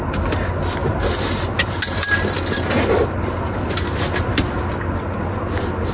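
Rummaging through a small bag: light rustling and a few small metallic clinks, with a brief cluster of clinks about one and a half seconds in, over a steady low hum.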